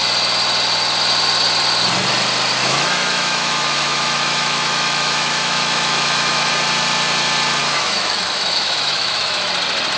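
Scag Tiger Cat zero-turn mower engine running. It idles, revs up about two and a half seconds in, holds the higher speed for about five seconds, then drops back to idle near the end.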